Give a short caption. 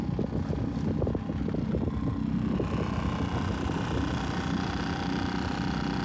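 A motor vehicle engine running steadily.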